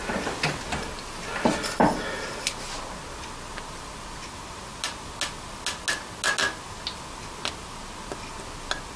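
Scattered small metallic clicks and taps from handling a model steam engine's brass inline oiler while it is filled with steam oil, with a quick run of ticks around the middle.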